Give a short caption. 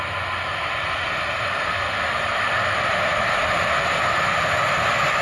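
Electric locomotive hauling a passenger train on an overhead-wire line, approaching: a faint distant rumble grows steadily louder.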